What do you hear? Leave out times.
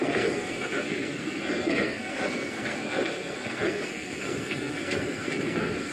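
Lancashire & Yorkshire Railway Class 27 0-6-0 steam locomotive running slowly in along the platform with its train, with irregular knocks and clicks from the wheels and motion over the rails and some steam hiss.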